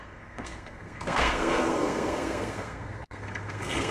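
A sliding screen door rolling along its track about a second in, a sudden start followed by about two seconds of rolling noise that stops abruptly. Under it, steady rain on a tin roof.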